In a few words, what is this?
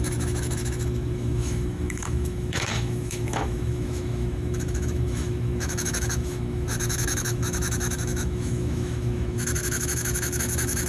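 marker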